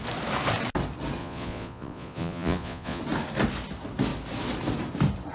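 Irregular rustling and scraping as a block of expanding packing foam in a plastic bag is worked out of a cardboard box, plastic and foam rubbing against the cardboard.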